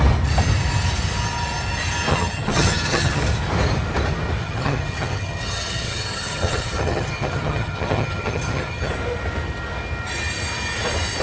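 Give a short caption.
Freight train of covered hopper cars rolling steadily past at close range, wheels clattering over the rail joints.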